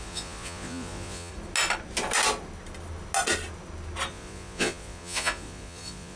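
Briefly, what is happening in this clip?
Ceramic plates and bowls clinking and knocking together as they are lifted, stacked and set down on a countertop.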